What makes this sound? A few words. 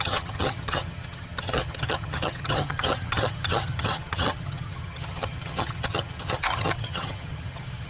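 coconut grater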